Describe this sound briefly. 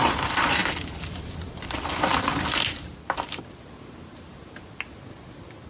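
Chunky, stringy slime being kneaded and stretched by hand: dense, irregular crackling, popping and sticky tearing sounds.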